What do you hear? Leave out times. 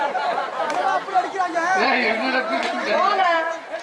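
Speech only: stage actors' voices talking, with voices overlapping at times.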